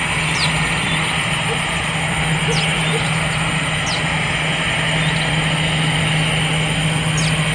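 Airbus A320 jet engines running at taxi idle as the airliner rolls along: a steady hum with an even hiss over it. A few short, high bird chirps come through several times.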